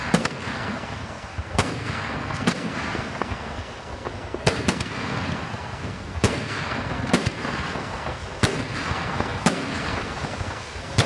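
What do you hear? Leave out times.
Aerial fireworks display.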